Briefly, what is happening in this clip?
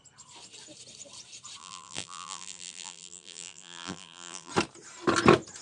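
Rice flour being sifted by hand through a plastic sieve: scratchy rubbing and rustling of flour against the mesh with scattered light taps.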